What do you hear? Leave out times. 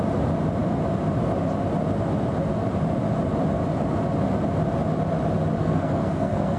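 Steady drone of a de Havilland Canada DHC-6 Twin Otter's two turboprop engines and propellers in cruise, heard from inside the passenger cabin: a loud, even hum with a low steady tone and a higher steady tone above it.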